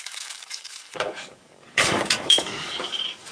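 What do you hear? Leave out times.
A Rover P6 car seat being pulled apart by hand.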